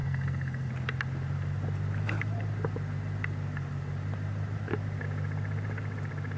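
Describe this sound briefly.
Land Rover Discovery II engine running low and steady as the 4x4 crawls up a steep rutted dirt trail, with scattered clicks and knocks.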